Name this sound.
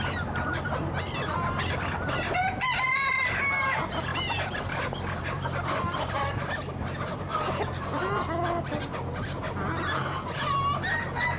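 chickens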